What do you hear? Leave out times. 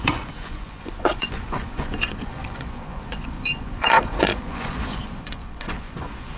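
Metal tools and parts clinking and knocking as they are handled at a lathe, the machine itself not running. There are a few sharp clinks spread out.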